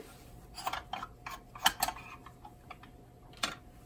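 A string of light clicks and clinks as the rotor cover of a microhematocrit centrifuge is taken off and the spun capillary tubes are handled. The two sharpest clicks come a little under two seconds in and near the end.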